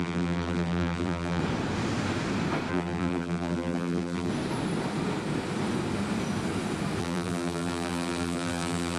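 ČSD class 475.1 steam locomotive and its coaches rolling slowly along the platform, wheels and running gear rumbling on the rails. A thin high wheel squeal creeps in about halfway and the rumble eases slightly near the end as the train slows.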